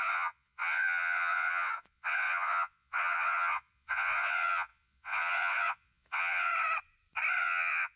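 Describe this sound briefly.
Raccoon fight call of grown raccoons brawling.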